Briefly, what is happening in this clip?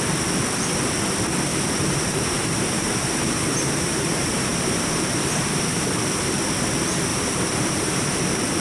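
Jungle ambience recording: insects trilling steadily at a high pitch over the even rush of small river rapids.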